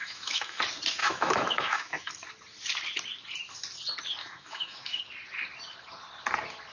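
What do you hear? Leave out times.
Small birds chirping repeatedly, with a few sharp knocks and brief rustling, splashy noises.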